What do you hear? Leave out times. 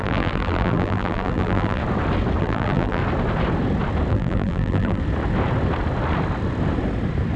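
Loud, steady rumble of wind buffeting the microphone, mixed with a vehicle's running noise.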